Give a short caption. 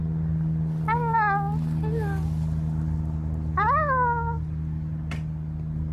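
Moluccan cockatoo calling close up.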